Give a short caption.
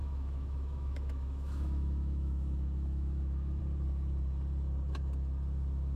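Porsche Boxster RS60's flat-six engine idling steadily, heard from inside the cabin.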